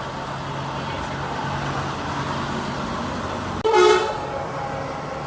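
Street traffic running steadily, with a vehicle engine humming past. About four seconds in comes a single short, loud car horn toot.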